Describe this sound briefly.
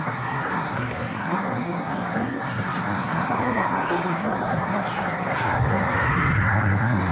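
Crickets trilling steadily, one high unbroken tone, faint.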